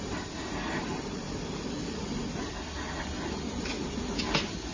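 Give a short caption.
Glassblower's bench torch flame hissing steadily as glass is worked in it.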